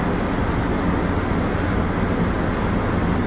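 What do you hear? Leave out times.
Steady machinery noise from a running horizontal vacuum belt filter installation: a constant, even din with a steady low hum underneath.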